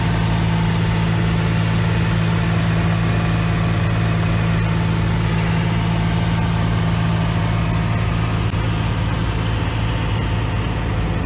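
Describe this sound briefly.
Piper Saratoga's six-cylinder piston engine and propeller droning steadily, heard from inside the cabin.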